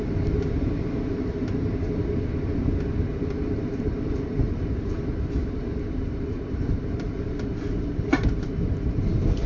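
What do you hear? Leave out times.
Steady low rumble of engine and road noise inside a London bus under way.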